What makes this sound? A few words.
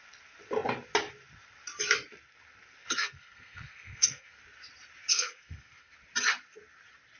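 spatula stirring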